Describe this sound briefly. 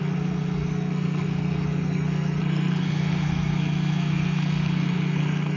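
Honda GX630 V-twin engine running steadily, driving the trailer's pressure-washer pump.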